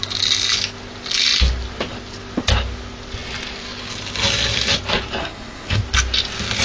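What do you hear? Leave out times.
Thin skin being peeled by hand off a raw horse mackerel fillet on a cutting board.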